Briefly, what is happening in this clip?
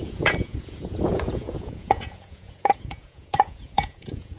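A knife striking hard repeatedly as fish are cleaned and cut.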